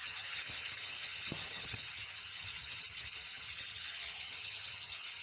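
Marinated chicken pieces sizzling in hot refined oil in a frying pan as they are laid in: a steady hiss full of fine crackles, with a few sharper pops about one and a half to two seconds in.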